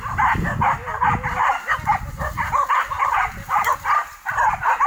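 Hunting dogs barking and yelping rapidly and without pause, about three to four barks a second, at a wild boar they are holding at bay.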